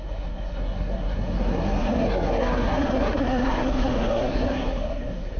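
DB Class 612 diesel multiple unit approaching and passing close by, its diesel engines and wheels on the rails making a rumble. The rumble grows louder to a peak about two and a half to four and a half seconds in, then falls away.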